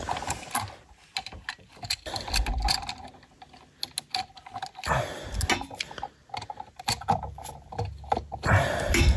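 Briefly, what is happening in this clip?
Small clicks, taps and scrapes of needle-nose pliers and a screwdriver working a solid wire onto an electrical outlet's terminal screw, as the neutral wire is bent into a hook and screwed down.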